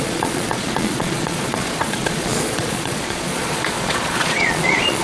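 A quick run of about eight faint clicks, some four a second, during the first two seconds or so, then a few scattered ones. Near the end a bird chirps a few short notes.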